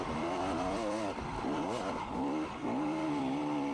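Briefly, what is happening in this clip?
Dirt bike engine running hard on a trail ride, its pitch rising and falling constantly as the throttle is opened and closed, with a few short dips.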